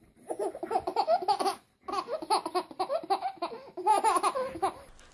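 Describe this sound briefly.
Voice sounds: a few short, held cooing notes.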